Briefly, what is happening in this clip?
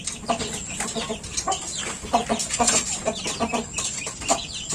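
Chickens clucking, with many small clicks throughout.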